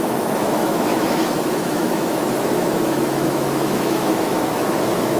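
Steady room tone: a constant hiss with a faint low hum, as from a classroom's ventilation.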